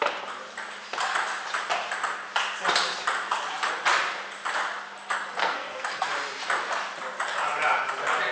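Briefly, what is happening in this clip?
Table tennis ball being struck back and forth with paddles and bouncing on the table in a rally, a fast run of sharp clicks. Voices come in between strokes at times.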